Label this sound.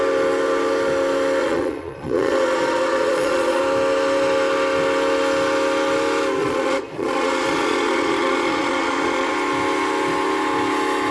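steam locomotive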